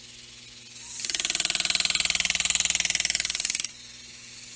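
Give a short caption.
Pneumatic hand-engraving handpiece (air graver) hammering its graver into a polished metal car door handle as it cuts the engraved lines.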